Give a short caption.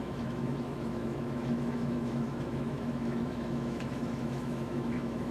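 Steady machine hum of room equipment, even and unchanging.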